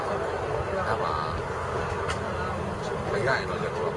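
A man talking in Burmese over a steady low rumble of street traffic.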